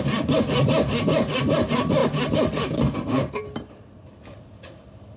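Back saw cutting through a thin strip of scrap wood held in a wooden guide, in quick even strokes that stop about three seconds in as the piece is cut off.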